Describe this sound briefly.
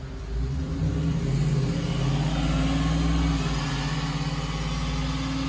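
Dodge Charger Scat Pack's 392 (6.4-litre) HEMI V8 making a full-throttle pull on a chassis dyno, its engine note climbing in pitch.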